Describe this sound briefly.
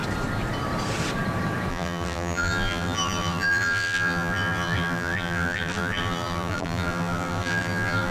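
Wind chimes ringing faintly, several different tones struck now and then and left to ring on, overlapping one another.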